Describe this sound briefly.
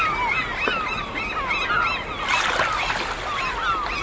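A large flock of birds calling all together, a dense chatter of short, quickly rising and falling calls.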